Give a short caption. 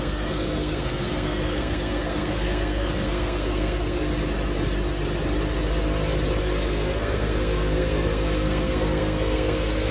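Motorboat underway at speed: a steady engine drone mixed with wind and water rushing past the hull.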